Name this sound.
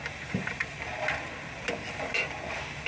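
screwdriver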